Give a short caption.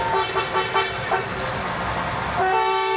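Truck air horns sounding as show trucks drive past in a parade convoy.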